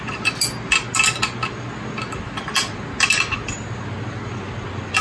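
Irregular metallic clinks and taps of steel sockets and tools being handled and fitted onto the flywheel nut of an air-cooled VW Beetle engine, a few with a short ring, over a steady low hum.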